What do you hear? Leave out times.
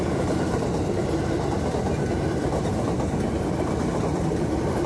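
Electric commuter train passing close by at speed: a steady loud rumble of wheels on rail with a clickety-clack of wheels over the rail joints.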